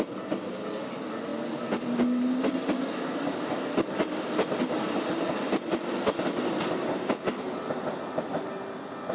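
Keikyu Daishi Line electric train passing a level crossing, its wheels clacking over the rail joints in a long run of sharp clicks that is thickest in the middle and thins out near the end.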